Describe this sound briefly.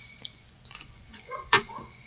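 Pink fluffy slime squished and pressed by hand, giving off sharp clicking pops: about five separate clicks at irregular intervals.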